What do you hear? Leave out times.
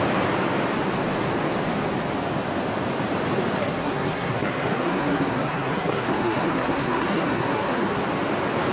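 Ocean surf breaking and washing up a sandy beach.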